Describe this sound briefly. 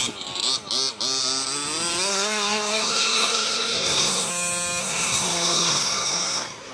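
Small two-stroke petrol engine of a 1/5-scale HPI Baja radio-controlled buggy, revving up and down as the car is driven. The pitch climbs and holds high.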